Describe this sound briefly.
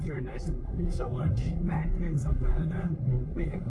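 Steady low road and engine rumble inside a moving car's cabin.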